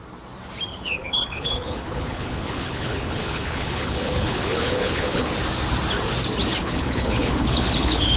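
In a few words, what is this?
birds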